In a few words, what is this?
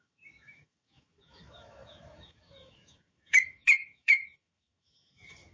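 bulbul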